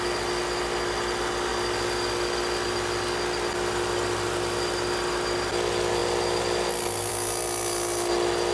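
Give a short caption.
A 6-inch bench grinder runs steadily with a constant motor hum. A bit key blank is pressed against the grinding wheel in short grinding spells.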